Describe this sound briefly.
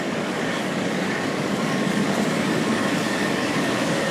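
Steady hum of city traffic noise.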